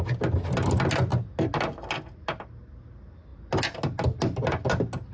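Ratchet wrench with a 10 mm socket on an extension clicking in quick runs while backing out a bolt, pausing for about a second midway.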